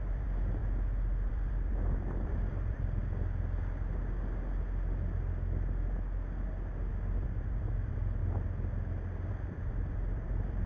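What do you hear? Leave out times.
Sportfishing boat's engines running steadily under way, a heavy low rumble with wind on the microphone.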